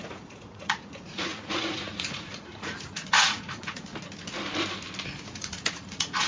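Chihuahuas moving about inside a wire dog crate: a string of short scuffling and rattling noises at uneven intervals, the loudest about three seconds in.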